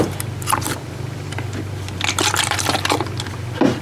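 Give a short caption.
Hands kneading, stretching and folding a large mass of mixed slimes in a bowl: irregular wet squishes and pops.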